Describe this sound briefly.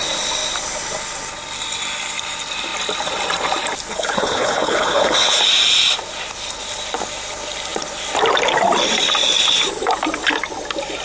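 Scuba diver breathing through a regulator underwater.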